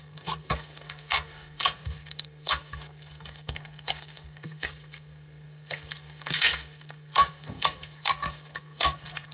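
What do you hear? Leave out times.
Thick white slime being kneaded, folded and pressed by hand, giving irregular sticky clicks and pops with denser crackly spells. A steady low hum runs underneath.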